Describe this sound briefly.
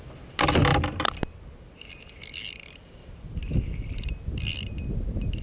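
Fishing gear being handled in a kayak.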